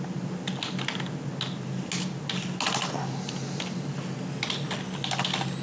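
Typing on a computer keyboard: irregular runs of light keystrokes with short pauses between them, over a low steady hum.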